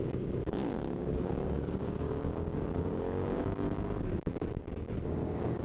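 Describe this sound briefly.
Motorcycle engine under way, its revs climbing and dropping back several times as the bike accelerates and shifts, with steady wind rush over the microphone.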